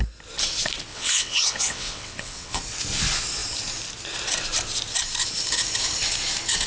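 Small steel air-rifle parts being worked by hand: the hammer and hammer housing are drawn out of the action, giving light metallic clicks, clinks and scraping, with a dull knock at the start.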